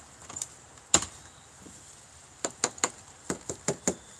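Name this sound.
vacuum hose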